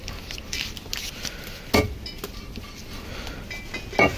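Heavy cleaver chopping mutton on a wooden log stump: two sharp strikes about two seconds apart, each with a brief metallic ring.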